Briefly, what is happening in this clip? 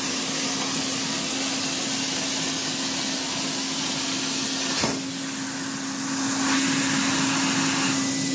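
Everlast Power Plasma 82i plasma cutter on a CNC table cutting quarter-inch steel plate.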